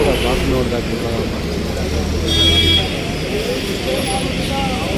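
Road traffic ambience: a vehicle engine's low rumble that fades about two and a half seconds in, with faint voices of people in the background and a brief high tone just before the rumble fades.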